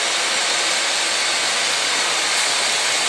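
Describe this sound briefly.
Steady rushing background noise of a large machine shop.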